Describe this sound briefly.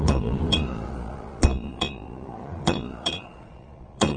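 Steel hammer striking the wheel studs of a truck wheel hub.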